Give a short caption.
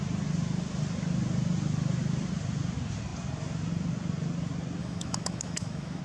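A steady low mechanical hum over general outdoor background noise.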